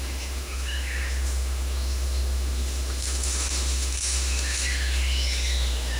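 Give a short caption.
Forest ambience: scattered bird chirps and brief rustles over a steady low hum.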